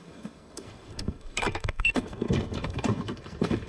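A quick, irregular run of knocks and rattles, starting about a second in and going on to the end, with a brief high squeak in the middle.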